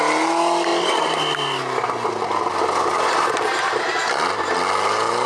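Banger racing car engine revving up and down twice, with knocks and metal scraping in between.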